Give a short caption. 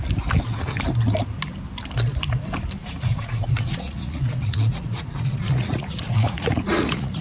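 Two bulldogs licking, slurping and chewing at frozen homemade dog ice pops on sticks.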